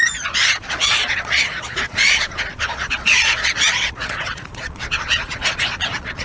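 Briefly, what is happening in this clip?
A flock of black-headed gulls calling over one another in a dense, continuous chatter of harsh cries, dropping off briefly a few times: excited calling as they crowd in for food.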